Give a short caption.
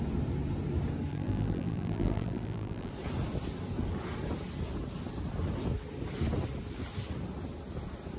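Alaska 500 fishing boat under way at speed: its outboard motor runs under a steady rush of water and wind buffeting the microphone.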